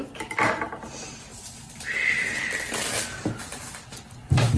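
Handling noise from unwrapping a new laptop box: a sharp click of a knife against the table top about half a second in, then crinkling of the plastic shrink-wrap being pulled off near the end, with a brief vocal sound mixed in.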